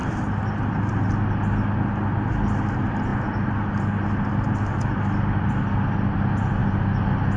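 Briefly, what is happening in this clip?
A steady low mechanical hum under a constant rushing noise.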